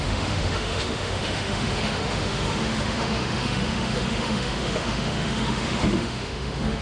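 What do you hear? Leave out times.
Steady rush of running water with a low hum from aquarium filtration pumps and sumps.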